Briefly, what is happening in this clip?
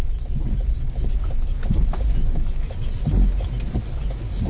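Steady low rumble of a vehicle being driven along a road, with irregular knocks and bumps throughout.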